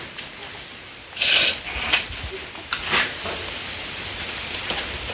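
A few short scrapes and rustles from hose and wood being handled, the loudest about a second in, with a low thump near the end.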